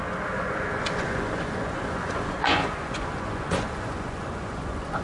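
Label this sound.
door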